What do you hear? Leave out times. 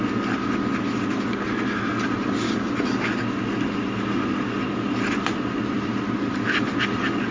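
Gold medium nib of a Platinum fountain pen scratching faintly across paper in short strokes while writing, over a steady low hum.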